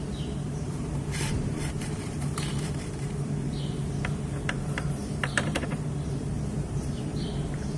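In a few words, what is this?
scooter drive belt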